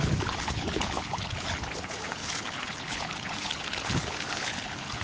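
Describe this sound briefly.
Young Muscovy ducks splashing and dabbling in shallow water, many small splashes and water sounds as the group wades in and pecks for food.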